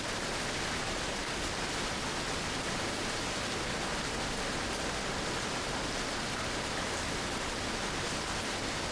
Heavy rain in some abandoned (from Soviet times) building
9 August 2021, 15:10